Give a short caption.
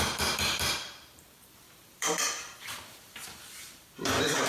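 A stainless steel mixing bowl being knocked and scraped with a utensil to empty guacamole out of it.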